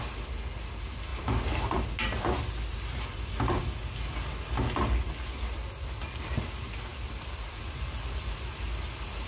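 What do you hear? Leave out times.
Tripe curry sizzling in a kadhai as the last of its water cooks off, stirred with a spatula.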